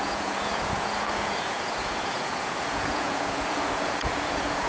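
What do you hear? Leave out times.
Open-air ambience: a steady background hiss with faint, repeated short falling chirps of a small bird, a low steady hum that drops out and comes back, and a few sharp clicks.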